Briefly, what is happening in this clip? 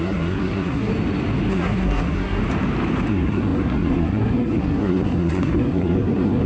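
Boeing 737-800 cabin noise on the landing rollout: a loud, steady rumble of the airliner's wheels on the runway and its CFM56 jet engines.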